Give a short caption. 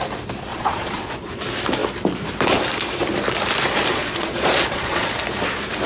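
A diamond painting canvas and its plastic protective film crinkling and rustling as it is unfolded and smoothed flat by hand.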